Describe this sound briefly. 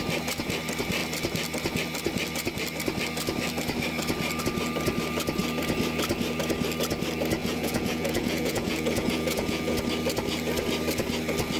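Old stationary Ruston Hornsby-type diesel oil engine running steadily, with a fast, even rhythm of clicks.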